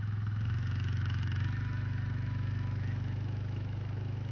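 ATV engine running steadily as the quad drives off down a gravel drive, a little fainter near the end.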